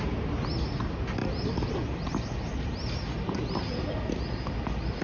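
Tennis balls being struck and bouncing on a hard court: a few sharp pops, the loudest about four and a half seconds in, over steady outdoor background noise. Many short, high chirps repeat throughout.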